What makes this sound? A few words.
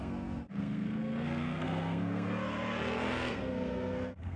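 race buggy engine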